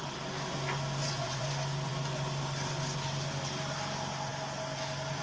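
Electric vibrating table for concrete paver moulds running with a steady, loud hum, shaking the plastic moulds of wet concrete on its steel deck to compact the concrete.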